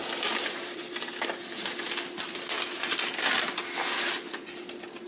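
Paper and plastic packaging rustling and crinkling as a folded paper insert is opened and a small boxed device is slid out of its wrapping, with scattered light taps and a denser spell of rustling about four seconds in.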